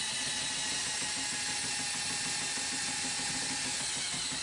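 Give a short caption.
Electric drill driving a drum-type power drain snake, spinning the drum and cable as the cable is pushed into a kitchen sink drain line. The motor spins up with a rising whine, runs steadily.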